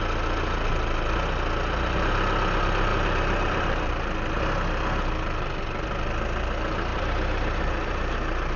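Mahindra Bolero pickup's diesel engine idling steadily.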